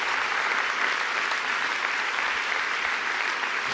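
A large audience applauding, a dense, steady clapping that holds at an even level.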